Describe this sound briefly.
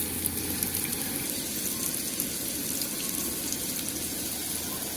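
Breaded steelhead chunks frying in oil in a skillet on a propane camp stove.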